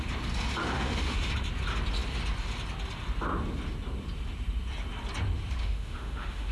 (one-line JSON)
{"title": "Drobės g., Kaunas, Lithuania - Soccer field safety net", "date": "2021-04-22 16:20:00", "description": "4 channel contact microphone recording of a soccer field safety net. Irregular impact of the wind moves the net and it's support poles, resulting in rustling and metallic sounds. Recorded with ZOOM H5.", "latitude": "54.87", "longitude": "23.94", "altitude": "31", "timezone": "Europe/Vilnius"}